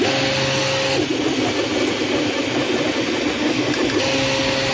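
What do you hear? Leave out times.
Original Prusa Mini 3D printer printing: its stepper motors whine as they drive the print head.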